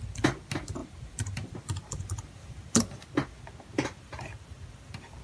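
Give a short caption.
Typing on a computer keyboard: about a dozen separate keystrokes at an uneven pace, a few sharper than the rest.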